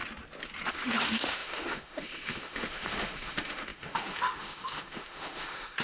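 Border collie breathing and its paws scuffing over a rocky dirt trail, heard close up from a camera harness on its back, with irregular scrapes and small knocks.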